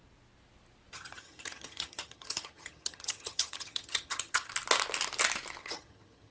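Small resealable plastic pack of fishing hooks crinkling and crackling as it is handled, starting about a second in. The crackles come thick and fast, loudest about five seconds in, then stop, with one more click near the end.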